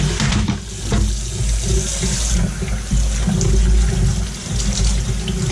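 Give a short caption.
Cold water running from a kitchen faucet and splashing over raw chicken halves into a stainless steel sink as they are rinsed.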